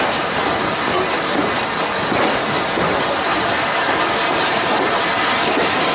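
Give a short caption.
Steam-hauled passenger train running into a station, heard from an open carriage window just behind the locomotive: a steady rush of steam hiss and wheel-on-rail noise, with faint clacks of the wheels over rail joints.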